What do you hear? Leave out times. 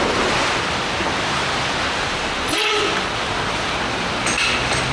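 Steel lifting chain clinking against the engine as the engine crane is let down and unhooked: a few separate metallic clinks over a steady hiss.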